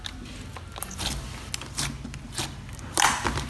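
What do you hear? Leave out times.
Clear glitter slime being kneaded and squeezed by hand, giving irregular sharp clicks and pops as air caught in it bursts, with softer sticky squishing between.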